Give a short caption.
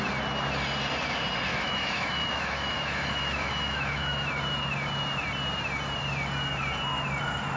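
ChME3 shunting diesel locomotive's six-cylinder engine running with a steady low drone as the locomotive rolls slowly along.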